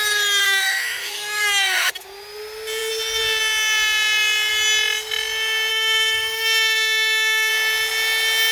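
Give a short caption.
Compact trim router with a V-groove bit cutting along an aluminium T-slot extrusion, a high steady whine.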